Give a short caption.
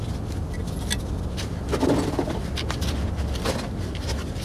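Brake pads and a metal pad retaining clip being handled and fitted into a Brembo caliper.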